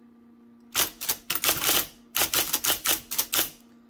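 1980 IBM Selectric III electric typewriter typing quickly, its Letter Gothic golfball typeball striking the cardstock in rapid runs. The strikes start about a second in, pause briefly, then run on again, over a steady hum.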